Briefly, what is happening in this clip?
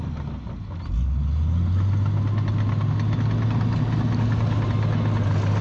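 Diesel engine of a tracked earthmoving machine running steadily under load.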